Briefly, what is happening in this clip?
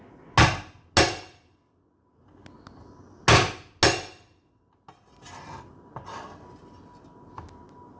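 Steel cleaver striking a wooden cutting board as garlic cloves are smashed and chopped.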